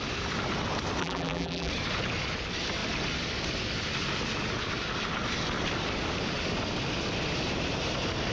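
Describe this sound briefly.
Heavy wind buffeting the microphone of a camera riding on a moving dirt bike, a steady low roar with the bike's engine buried underneath.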